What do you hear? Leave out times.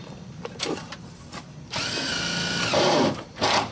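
A shovel blade chopping and scraping into dirt a few times.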